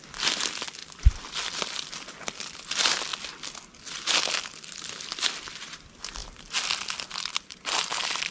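Footsteps crunching through dry fallen oak leaves, roughly one step a second, with a single brief low thump a little under one and a half seconds in.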